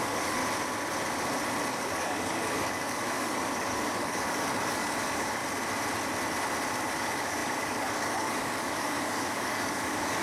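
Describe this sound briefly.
Train engine and running gear heard inside the driver's cab while under way: a steady, loud drone with several held tones and no change in pace.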